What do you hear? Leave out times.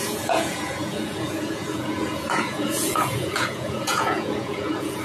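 Flat metal spatula stirring a thin curry in a kadhai, with about five sharp clinks and scrapes against the pan at irregular intervals.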